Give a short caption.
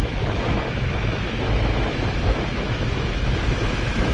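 Wind rushing over the microphone while riding, with a Honda CRF motorcycle's engine running underneath as one steady loud rumble.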